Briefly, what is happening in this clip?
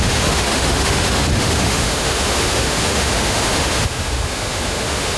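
Water pouring from a large dam's spillway outlets.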